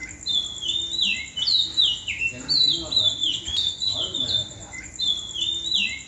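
Looped birdsong backing track: a cluster of quick falling chirps repeats in the same pattern about every two seconds, over a steady thin high tone.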